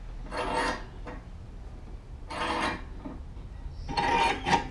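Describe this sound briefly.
A manual screw-type motorcycle scissor jack being cranked by hand.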